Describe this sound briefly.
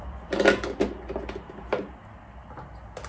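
Clear plastic food storage containers and their snap-on lids knocking and clattering as they are handled and stacked.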